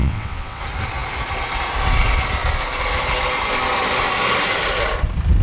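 Electric winch motor whining under load over the low rumble of an idling off-road vehicle's engine, pulling a vehicle out of mud. The winch whine cuts off suddenly about four and a half seconds in, leaving the engine running.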